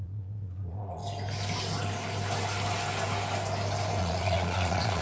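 Kitchen tap running, filling a saucepan with water. The water starts about a second in and then runs steadily.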